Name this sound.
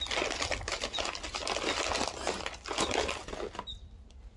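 snack bag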